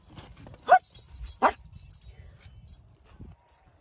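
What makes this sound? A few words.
chain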